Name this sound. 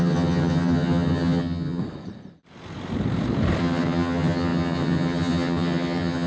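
tram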